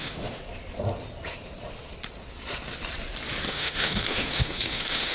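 Cocker spaniel truffle dog nosing and digging in leaf litter and ivy, with rustling and scratching and a sharp click about one and a half seconds in; the rustling grows busier in the second half.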